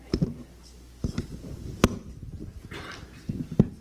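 Microphone handling noise: a few dull thumps and two sharp clicks, about a second apart, as a handheld microphone is moved and set back into its stand, over a low hum from the sound system.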